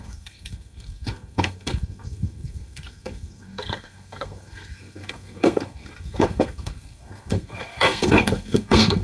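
Screwdriver working the adjustment screw of a concealed cabinet hinge, with small metal clicks and scrapes. In the second half come sharper knocks, loudest in a cluster near the end as the plywood door is handled and pushed shut against the cabinet.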